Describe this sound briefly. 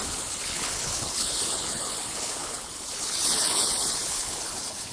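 Shallow sea water lapping and splashing around a swimming dog, with wind gusting on the microphone in several louder whooshes.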